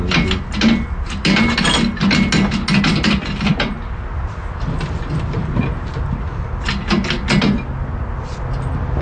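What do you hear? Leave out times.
Scattered metal clicks and clanks of hand-tool work on an LS-swap engine's mount sliders.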